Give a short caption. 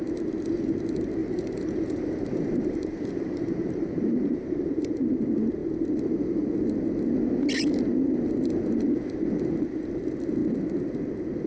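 Yamaha NMAX scooter at cruising speed on a wet road: a steady low rumble of wind and road noise.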